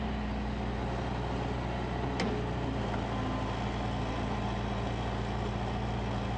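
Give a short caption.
Kobelco crawler excavator's diesel engine running steadily as the machine swings and digs.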